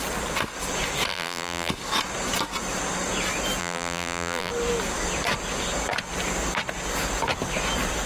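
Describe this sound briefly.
Hand hoe chopping into packed earth around the base of a wooden post.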